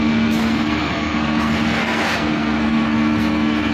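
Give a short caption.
Automatic egg tray making machine line running.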